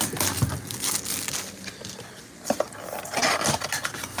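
Cardboard trading-card blaster box being opened by hand: faint rustling with a few light taps and scrapes of the flaps and packs.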